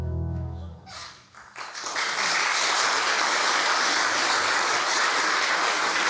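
The jazz quartet's final chord rings and dies away about half a second in; after a short pause, audience applause starts and keeps going steadily.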